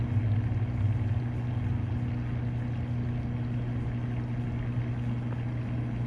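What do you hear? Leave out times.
Reef aquarium's pumps running: a steady low hum over an even hiss.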